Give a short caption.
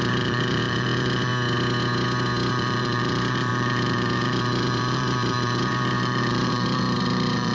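Small two-stroke petrol engine of a King Motor T1000 1/5-scale RC truck, fitted with a twin exhaust, idling steadily.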